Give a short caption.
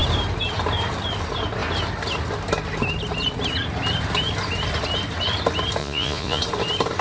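Ducklings peeping in a rapid, near-continuous series of short high calls while they scrabble and peck at feed in a stainless steel bowl, their feet and bills scuffling against the metal.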